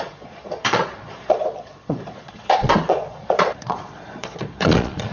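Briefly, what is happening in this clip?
Clicks and knocks of handling.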